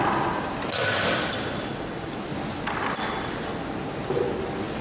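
Knocks and clinks as a block of lapis specularis (crystallised gypsum) and thin sheets split from it are handled on a wooden bench. The loudest knock, about half a second in, rings briefly, and a sharper click comes a little past halfway.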